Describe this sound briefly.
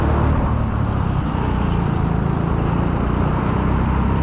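A go-kart's small engine runs loud and continuously close to the microphone. Its pitch rises and falls as the kart speeds up and slows through the corners.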